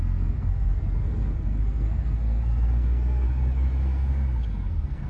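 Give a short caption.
Engine and road noise of an old Toyota Hilux pickup heard from inside the cab while driving.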